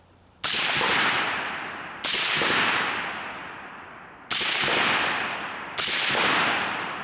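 Five suppressed rifle shots from an AR-style rifle fitted with a Griffin Armament Optimus suppressor, fired at an uneven pace about one to two seconds apart. The shots start about half a second in. Each one is a sharp crack followed by a long fading echo.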